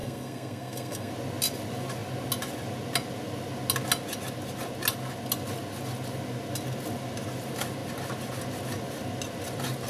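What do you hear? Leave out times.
A metal slotted turner stirring chicken strips in an enamel frying pan, knocking and scraping against the pan in irregular clicks, over a steady low hum and a faint sizzle of the cooking food.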